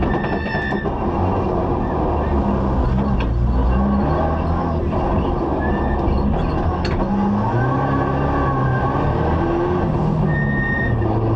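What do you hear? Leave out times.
Volvo 240 Turbo's turbocharged four-cylinder engine heard from inside the rally car's cabin, revving up and dropping back again and again as the car accelerates and lets off through a tight course.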